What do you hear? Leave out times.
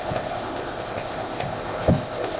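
Homemade single-cylinder steam engine running steadily, with a few sharp clicks.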